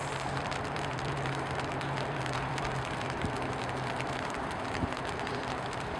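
Steady outdoor background noise with a low hum that stops about four seconds in, and scattered faint clicks.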